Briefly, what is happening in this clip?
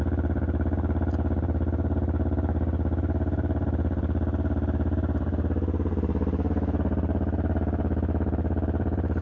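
Kawasaki Ninja 650's parallel-twin engine idling steadily while warming up from a cold start, through a full Black Widow exhaust with a carbon-fibre silencer running without its baffle.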